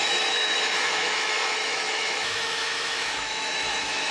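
Ryobi cordless handheld vacuum running steadily with a constant high whine, held at a cordless drill boring holes into plasterboard to catch the dust.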